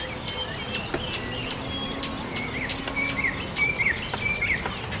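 Outdoor ambience: small birds chirping repeatedly over a steady high insect drone, with a few soft clicks.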